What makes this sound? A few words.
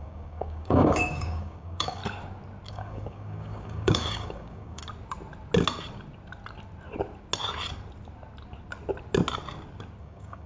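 bowl clinking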